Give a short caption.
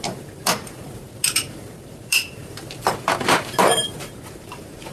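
Large steel socket and adapter being handled and fitted together, giving irregular metallic clicks, clinks and knocks.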